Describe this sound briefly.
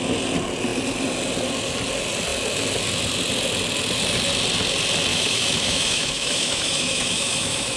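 V 60 model locomotive running on the layout, pulling a rake of wagons uphill.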